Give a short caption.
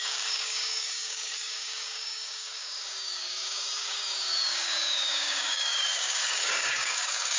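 Hand-held angle grinder grinding the corners of a steel tractor drawbar part. Its high whine dips as the disc bites and recovers.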